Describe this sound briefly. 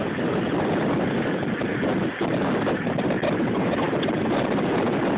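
Loud, steady rushing noise of wind buffeting a phone microphone, mixed with street traffic.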